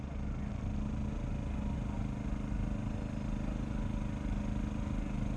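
Boat engine running steadily at a constant speed, a low hum with a steady drone.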